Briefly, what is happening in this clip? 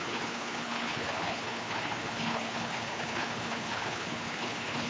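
Sugar mill machinery running, a loud, steady wash of noise with a constant hum under it and no let-up.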